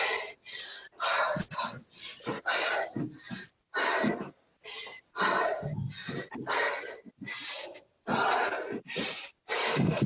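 A person breathing hard from exertion, quick gasping breaths at about two a second. The breaths come through a video call's audio, with the gaps between them cut to silence.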